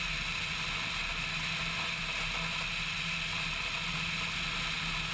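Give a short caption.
Motorcycle engine running while riding, with wind rushing over the camera.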